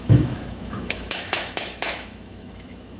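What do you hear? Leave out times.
A dull thump.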